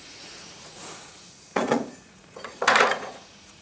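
Handling noise from metal jet-engine parts being picked up and moved: two short scraping rustles, the second, about three seconds in, louder.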